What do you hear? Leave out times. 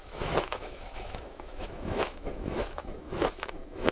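Matcha-dusted crushed ice crunching as it is bitten and chewed, a fast, irregular run of crisp crunches.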